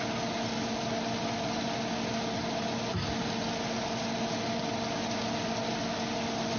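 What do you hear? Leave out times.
Shrimp frying in garlic butter in a nonstick grill pan, with a steady sizzle and now and then a sharp pop or crackle of spattering butter. A steady low hum runs underneath.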